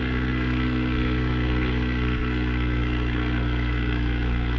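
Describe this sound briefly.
Mini John Cooper Works exhaust with a JCW Pro exhaust and sports catalytic converter, heard at the tailpipes.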